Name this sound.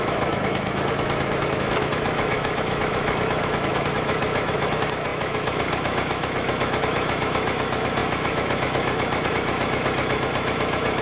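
moped engine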